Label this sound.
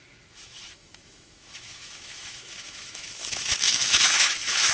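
cornstarch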